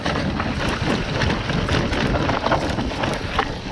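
Mountain bike riding down a stony dirt trail: tyres crunching over loose rock, with many quick irregular clicks and rattles from the bike and wind buffeting the microphone.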